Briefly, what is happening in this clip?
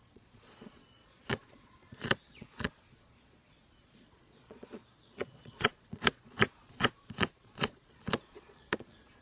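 Knife dicing a red onion on a board: sharp knocks of the blade striking the board.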